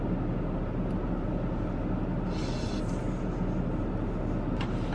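Steady low rumble of a car heard from inside its cabin, with a short hiss about two and a half seconds in.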